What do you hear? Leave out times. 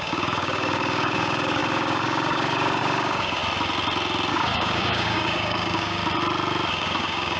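Royal Enfield Continental GT 250's single-cylinder four-stroke engine pulling the bike along on the road, freshly rebuilt. It rises in pitch as the bike accelerates, with several short breaks where the throttle is shut for a gear change.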